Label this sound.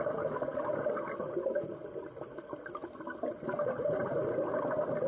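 water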